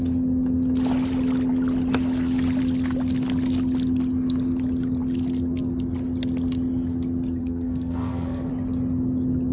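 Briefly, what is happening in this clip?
A steady motor hum.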